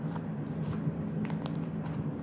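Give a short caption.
Soufflé slime being pressed and poked with fingers, giving scattered small wet clicks and pops at irregular times.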